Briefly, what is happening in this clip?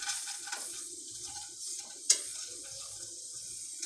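Wooden spatula scraping, pressing and knocking a thick bread halwa mixture around a non-stick kadai.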